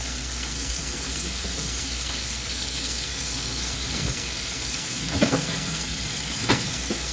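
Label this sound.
frying food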